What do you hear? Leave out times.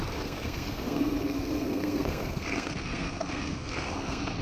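Mountain bike tyres rolling and crunching over a loose gravel track, mixed with steady wind noise on the camera's microphone.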